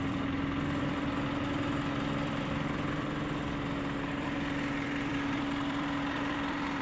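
An engine idling steadily, a constant even hum with one held tone.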